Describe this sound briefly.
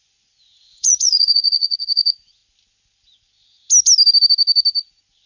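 Small songbird singing in short high phrases of quick descending notes separated by brief silences, some phrases ending in a held trill.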